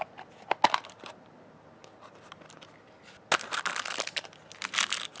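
A few sharp plastic clicks as the plastic shell of an LOL Surprise ball is worked open. Then, from about three and a half seconds in, dense crinkling of the thin plastic wrapper inside it as it is handled.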